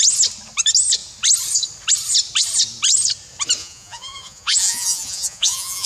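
Infant macaque giving a rapid string of shrill squeals, each rising then falling, about three a second, typical of an infant's distress screaming. About halfway through comes a lower, wavering call, and the squeals stop shortly before the end.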